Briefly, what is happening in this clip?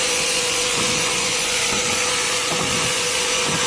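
Powertuff PT-35L 2000 W wet and dry vacuum cleaner running steadily with a constant whine over its rush of air.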